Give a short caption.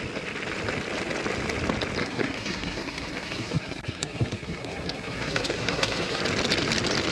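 Wind buffeting an action camera's microphone while a 2008 Intense Tracer mountain bike is ridden over rough, rocky trail: continuous tyre rumble with a dense stream of rattles and knocks from the bike.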